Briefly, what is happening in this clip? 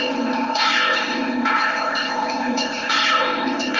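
Large bronze church bell swung full circle on a counterweighted yoke (rung 'al vuelo').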